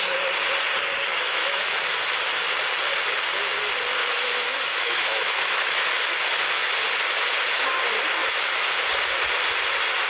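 Portable AM transistor radio hissing with static through its small speaker, a faint whistle wavering in the noise.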